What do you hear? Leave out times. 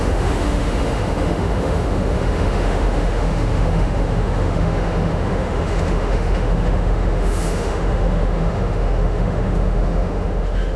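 Norfolk Southern diesel locomotive idling close by, a steady low engine drone.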